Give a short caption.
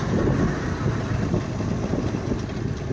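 Engine of a small two-wheeler running steadily while being ridden.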